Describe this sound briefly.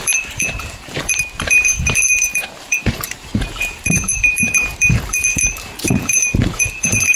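A small hiker's bell.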